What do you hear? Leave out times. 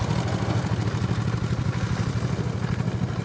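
Engine of a small truck heavily loaded with sacks of coffee beans, running steadily as it climbs a dirt mountain track.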